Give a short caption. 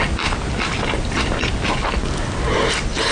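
A person chewing a mouthful of food up close: crunchy bites and wet mouth sounds in a dense run of short clicks, with metal chopsticks knocking the earthenware stew pot now and then.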